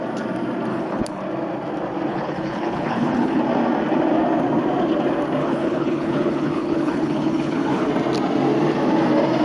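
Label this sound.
snow plow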